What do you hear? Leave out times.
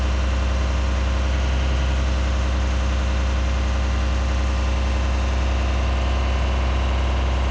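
Diesel engine of a 2014 Genie Z-45/25J articulating boom lift running at a steady pace with a deep, even hum while the boom and jib are moved hydraulically.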